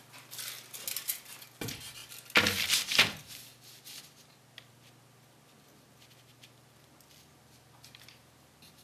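Handling noises: a few rustles and knocks as a tape measure is put away and a wooden strip is laid against the paper on the drawing wall, loudest about two and a half seconds in. After that only a faint steady hum remains.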